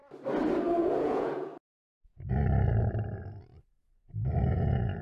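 Three loud, harsh animal roars in a row, each one to one and a half seconds long, with short silent gaps between them.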